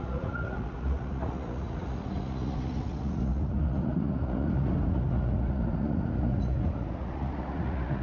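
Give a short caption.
Rail vehicle rolling past: a steady rumble of wheels on the track, with faint squealing tones that now and then rise in pitch.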